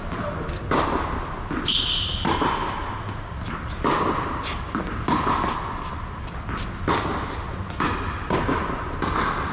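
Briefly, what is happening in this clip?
Tennis ball struck by Yonex rackets and bouncing on a fast indoor hard court during a serve and rally.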